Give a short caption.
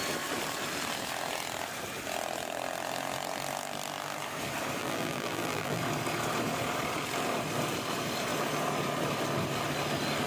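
ATV engine running under way, with tyres rolling over gravel and wind noise.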